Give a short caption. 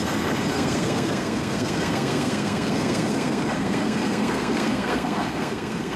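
Freight train of tank wagons passing close by, its steel wheels rumbling steadily and loudly over the rails.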